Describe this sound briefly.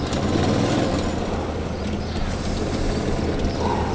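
A man breathing hard and panting while he recovers from running the beep test to exhaustion.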